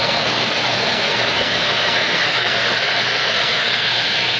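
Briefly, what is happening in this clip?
O-gauge three-rail model train running on metal track: a steady noise of wheels rolling on the rails.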